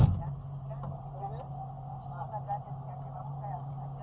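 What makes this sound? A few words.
car door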